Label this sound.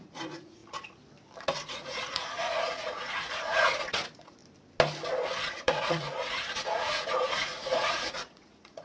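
stirring spoon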